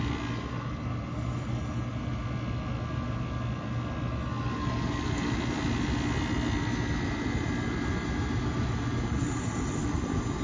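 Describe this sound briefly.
Walk-in freezer condensing unit running after a refrigerant recharge: the hermetic compressor gives a steady low hum under the even rushing noise of the unit.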